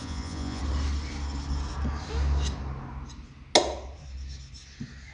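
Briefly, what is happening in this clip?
A steel chisel rubbed back and forth on a diamond sharpening stone, with its back held flat to cut off the burr after honing.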